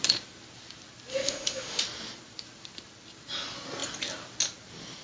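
Plastic Lego bricks clicking sharply a few times as they are handled and pressed together, with a few short vocal sounds between the clicks.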